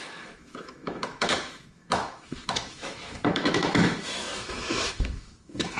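Scattered thunks and taps as a mesh map pocket's frame is handled and fitted into a kayak's deck, with a quick run of knocks about three and a half seconds in.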